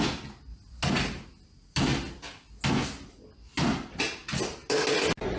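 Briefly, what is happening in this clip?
A cat jumping up and down on a wooden kitchen floor.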